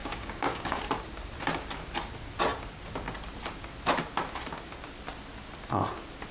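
Scattered light clicks and taps of hands gripping and handling a Depron foam model airplane, with one louder, duller knock about two-thirds of the way through.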